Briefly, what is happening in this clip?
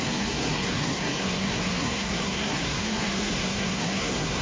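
Steady engine noise from an M142 HIMARS rocket-launcher truck driving slowly across an airfield apron, mixed with general airfield engine noise.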